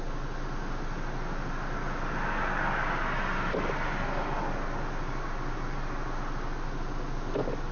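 The gear selector of a 2014–2015 Honda Civic's CVT clicks into a new position three times, about four seconds apart, over the steady idle of the running engine. The transmission is being shifted through each gear, foot on the brake, as part of the CVT fluid level check.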